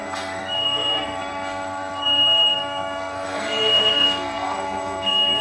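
Warning beeper of a 19-metre tracked spider lift sounding while the machine works: four short, high, steady beeps, about one every second and a half. Under them runs a steady hum.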